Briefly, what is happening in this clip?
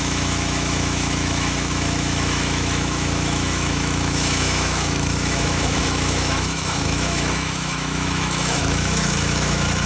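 Petrol-engine abrasive rail saw running steadily at speed, its cut-off disc grinding through a steel rail to cut it to length.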